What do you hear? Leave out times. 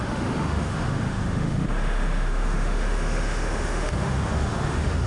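Road traffic noise: vehicle engines running and passing on a wet road.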